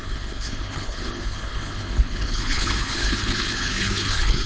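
A 9.9 hp outboard motor pushes an inflatable dinghy along at a steady, even pitch. Water rushes and splashes along the hull and wake, growing louder about halfway through.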